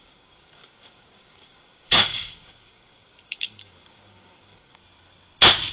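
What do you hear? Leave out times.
Colt 1860 Army .44 cap-and-ball revolver firing black-powder loads.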